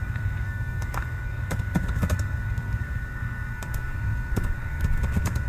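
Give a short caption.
Computer keyboard keys clicking faintly in sparse, irregular keystrokes, over a steady low hum.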